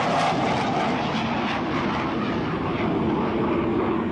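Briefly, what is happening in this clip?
Blue Angels F/A-18 Hornet's twin General Electric F404 jet engines as the jet flies by, a loud steady jet noise that drops in pitch as it passes.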